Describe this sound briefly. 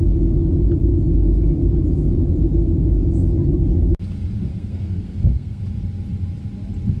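Jet airliner cabin noise in flight: a steady low rumble of engines and airflow heard from a window seat.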